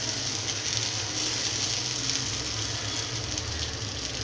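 Dosa batter sizzling steadily on a hot oiled dosa tawa while it is spread thin in circles, a constant high hiss.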